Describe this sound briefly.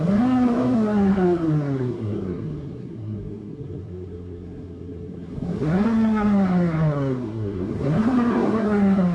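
Cupra Ateca's 2.0 TSI four-cylinder engine free-revving at standstill through an exhaust with a retrofitted Active Sound generator: six quick revs in three pairs, each rising and falling back to idle.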